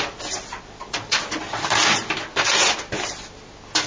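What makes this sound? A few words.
paper tearing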